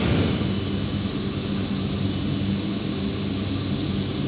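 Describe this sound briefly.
ABA three-layer blown film extrusion machine with a rotating die running: a steady machine hum and rush of air with a faint high whine.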